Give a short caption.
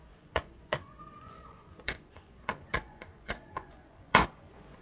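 Small screwdriver clicking and tapping against screws and the plastic base of a laptop as its screws are undone: about a dozen light, irregular clicks.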